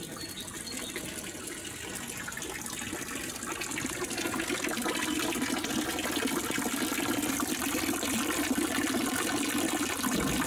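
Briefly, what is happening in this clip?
Running, splashing water, as from a fountain.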